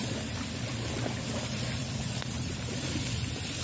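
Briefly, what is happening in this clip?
An engine running steadily with an even hum, under a wash of noise.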